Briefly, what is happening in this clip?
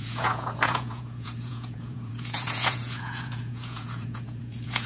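Pages of an old paper magazine being handled and turned by hand: a few soft, short rustles of paper over a low steady hum.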